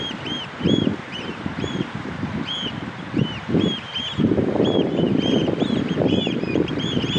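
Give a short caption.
A flock of Eurasian oystercatchers calling in flight.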